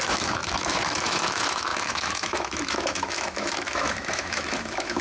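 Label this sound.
plastic bag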